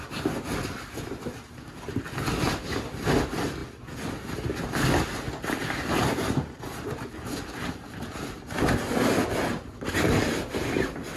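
Fabric rustling and crumpling in uneven spells as a hammock is stuffed loose into a large backpack, the pack's material rubbing and scraping against the hands.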